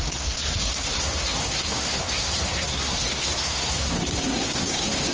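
Rain mixed with small hail falling steadily on grass, concrete and the street, an even hiss full of fine ticks from individual hits.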